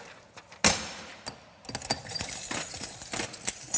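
A heavy metal clunk about a second in, then a ring of keys jangling with small clicks from about two seconds in, as keys are worked in the lock of a steel prison cell door.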